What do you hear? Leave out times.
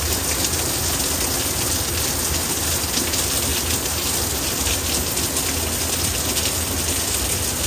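Steady rain falling on the leaves of garden trees and shrubs: an even hiss of countless drops that holds constant throughout.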